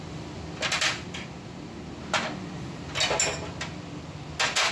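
Small steel bolts clinking and being set down in the painted metal carrying case of a PPR pipe welding kit, beside its heating dies: four short bursts of metal clicks and clatter, the loudest near the end.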